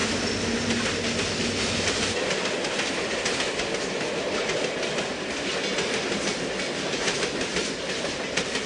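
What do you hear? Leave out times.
HO scale model freight train rolling past.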